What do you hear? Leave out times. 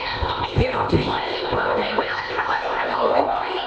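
Several people shouting and talking over each other in an echoing room.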